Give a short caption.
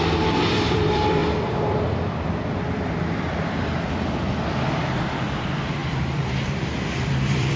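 Boeing 777-300ER's two GE90-115B turbofans on landing approach, passing low overhead.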